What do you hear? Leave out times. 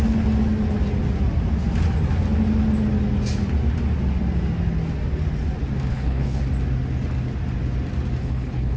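Solaris Urbino 18 III articulated city bus engine idling steadily while the bus stands at a stop, its pitch wavering slightly now and then.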